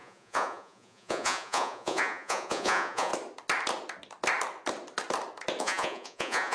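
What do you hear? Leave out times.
A small group of people clapping.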